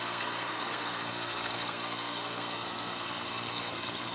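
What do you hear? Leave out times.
Handheld electric drill running steadily as its bit cuts a hole through the spine of a steel knife blade.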